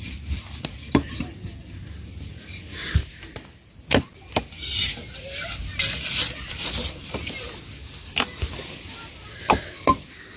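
Wooden rolling pin knocking and rolling on a tabletop as flatbread dough is rolled out: scattered sharp knocks, the loudest two close together near the end.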